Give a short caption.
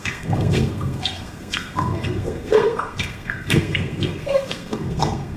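Irregular wet smacks, clicks and short grunting mouth noises, like amplified chewing, with no steady beat.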